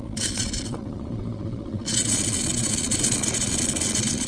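Slow, deep inhalation through the mouthpiece of an Airlife incentive spirometer: a short airy hiss just under a second in, then a steady hiss from about two seconds in, held as the piston rises in the column. It is a post-operative deep-breathing exercise.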